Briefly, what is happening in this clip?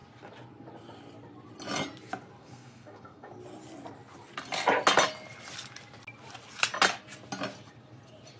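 Metal layout tools handled on a wooden slab.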